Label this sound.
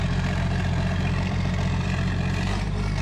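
diesel engine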